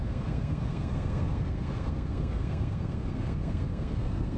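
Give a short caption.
Motorcycle engine running while riding on the road.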